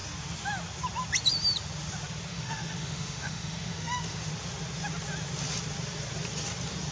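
Short chirping animal calls scattered throughout, with one sharp rising squeal about one and a half seconds in, over a steady low hum.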